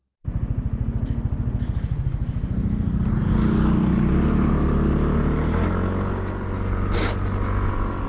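Yamaha Nmax scooter's single-cylinder engine running under way, a steady rapid pulsing. It cuts in suddenly about half a second in and rises gradually in pitch partway through, with a brief hiss about seven seconds in.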